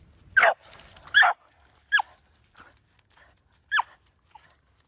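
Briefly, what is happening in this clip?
A cattle dog giving short, high-pitched whining yelps, a dozen or so scattered irregularly and loudest in close pairs, while it paws at a muddy stream of running water.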